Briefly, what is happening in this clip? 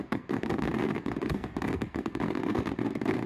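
Daylight fireworks barrage: salutes and shells going off in a dense, nonstop stream of loud bangs, so rapid that they merge together.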